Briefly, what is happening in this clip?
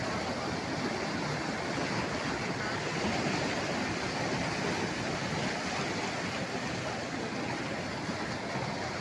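Fast-flowing floodwater rushing and splashing through a street, a steady churning rush of water.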